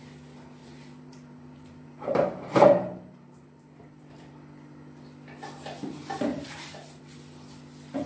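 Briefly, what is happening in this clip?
Toilet brush scrubbing and knocking against a porcelain toilet bowl in short, irregular bursts.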